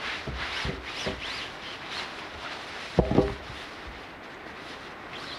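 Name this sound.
fabric and wood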